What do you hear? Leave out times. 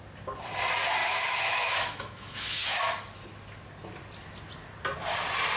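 Steel plasterer's trowel scraping wet plaster across plasterboard joints in four sweeping strokes.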